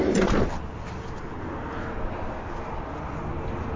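Sliding side door of a Ram ProMaster van pulled shut, latching with one loud slam about half a second in.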